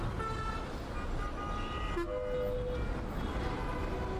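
Several vehicle horns honking at different pitches amid the steady rumble of slow, heavy road traffic; the longest blast, about a second long, comes a little over two seconds in.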